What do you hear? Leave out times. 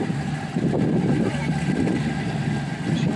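Drag-racing cars idling roughly at the starting line with irregular throttle blips.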